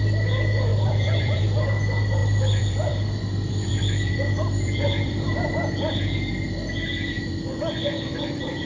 Iruhin East, Tagaytay, Cavite, Filippinerna - Tagaytay Iruhin East Valley #1
Sounds captured just before midnight by the valley along Calamba Road between Tagaytay Picnic Grove and People´s Park in the Sky. Birds, insects, lizards along with occasionally some tricycles, motorbikes and dogs barking. WLD 2016
Tagaytay, Cavite, Philippines, July 2016